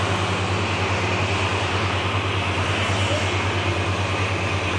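Garment thread-cutting machine running steadily: a constant deep hum with an even airy rush over it, with no change in speed or load.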